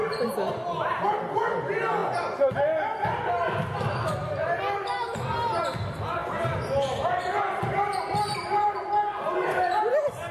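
A basketball being dribbled on a hardwood gym floor during play, with voices and spectator chatter echoing around the hall.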